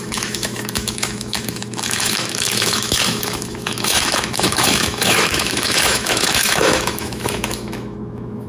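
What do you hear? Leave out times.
Foil wrapper of a trading card pack being torn open and crinkled by hand.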